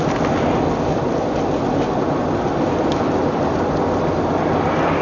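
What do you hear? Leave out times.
Steady road noise inside a vehicle's cabin while driving on a snow-covered highway: tyres, engine and wind blend into one even rumble. A few faint ticks sound over it.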